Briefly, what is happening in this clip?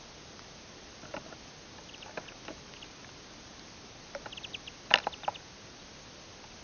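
Small finches and sparrows feeding on sunflower seeds: scattered sharp clicks and taps of beaks pecking and cracking the seeds.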